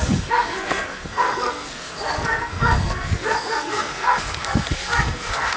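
Puppy barking over and over in short, high yaps as it lunges at a bite tug during bite-work play.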